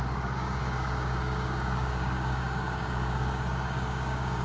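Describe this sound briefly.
John Deere 450B bulldozer's diesel engine running steadily.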